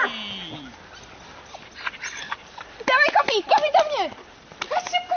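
Dogs barking and yelping in short, high calls that fall in pitch, with people's voices mixed in. The sound starts suddenly, and the barking is loudest around the middle.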